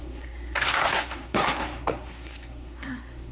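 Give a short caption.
Bubble wrap and cardboard packing rustling and crinkling as glass bowls are handled and lifted out of their box.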